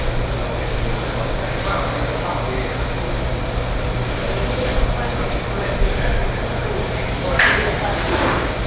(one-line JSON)
{"title": "將軍漁港海鮮魚市, Jiangjun Dist., Tainan City - Seafood fish market", "date": "2018-05-08 15:47:00", "description": "In the Seafood fish market, Birds sound, Finishing the goods", "latitude": "23.21", "longitude": "120.09", "altitude": "2", "timezone": "Asia/Taipei"}